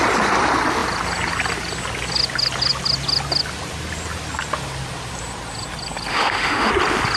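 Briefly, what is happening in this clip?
Rural outdoor ambience.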